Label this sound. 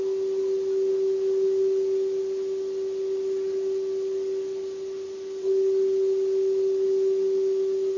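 singing bowl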